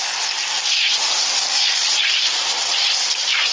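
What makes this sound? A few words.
scrubbing brush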